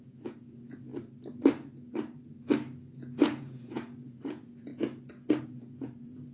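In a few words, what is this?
chalk eating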